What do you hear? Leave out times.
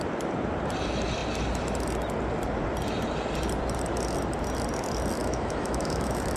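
Shimano Sephia spinning reel being cranked while reeling in a hooked trout, its gears and line roller clicking and ticking in spells, over the steady rush of shallow river water around the wader's legs.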